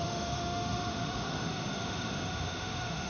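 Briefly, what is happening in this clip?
Sur-Ron electric dirt bike accelerating hard at highway speed: a steady high whine from its electric motor and BAC4000 controller over loud wind rush.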